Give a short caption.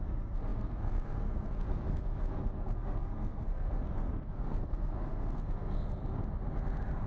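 Steady engine and tyre drone heard from inside a moving vehicle's cab, low and even.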